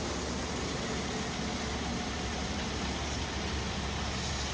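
Fire truck's diesel engine idling, a steady low rumble.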